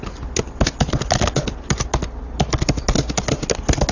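Typing on a computer keyboard: a quick, uneven run of keystroke clicks with short pauses between words.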